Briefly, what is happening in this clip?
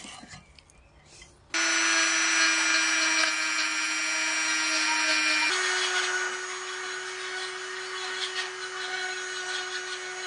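A handheld rotary tool runs with a steady high whine and grinds and polishes metal in three long runs, each a little higher in pitch than the last.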